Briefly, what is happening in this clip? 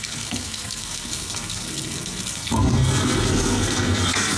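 Tap water running into a sink drain.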